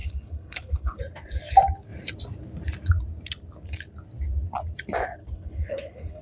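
A person chewing chicken and sticky rice close to the microphone: soft wet mouth clicks and smacks, one a little louder about four and a half seconds in.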